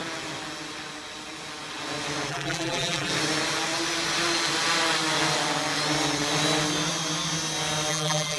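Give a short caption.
Quadcopter's electric motors and propellers buzzing in flight, their pitch wavering as the craft holds and adjusts its position.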